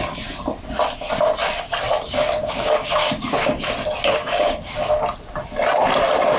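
A wooden stirring stick scraping against a metal pot in repeated strokes as maize flour is stirred into water to keep it from clumping, the first stage of making ugali. The strokes grow a little louder near the end.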